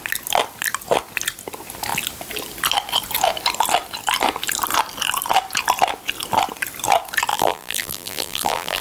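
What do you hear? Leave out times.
Close-miked chewing of raw spoon worm (gaebul), with a rapid run of wet, crunchy clicks and smacks.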